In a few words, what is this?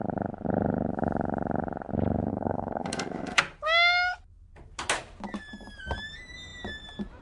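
cat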